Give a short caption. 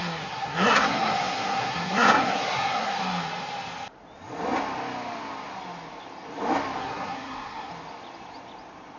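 2011 Jeep Grand Cherokee Overland's engine and exhaust blipped by the throttle, each rev climbing fast and falling back to idle. The revs come in groups of four, two and two, first at the tailpipes and later from inside the cabin.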